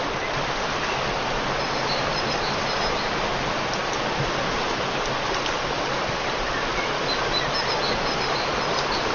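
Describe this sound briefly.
Steady rush of flowing river water.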